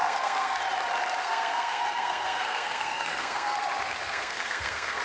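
Audience clapping and cheering at the end of a dance routine, with long held shouts over the applause that fade out about three and a half seconds in.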